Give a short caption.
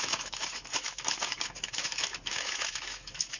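Disposable plastic piping bag crinkling and rustling in the hands as it is opened and filled with meringue.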